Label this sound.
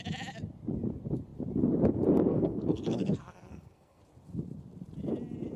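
sheep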